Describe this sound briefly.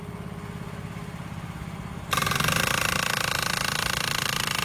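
Atlas Copco LPD-T hydraulic post driver hammering a round wooden fence post in three loud bursts.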